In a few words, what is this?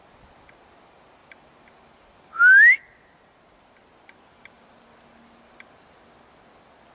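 whistle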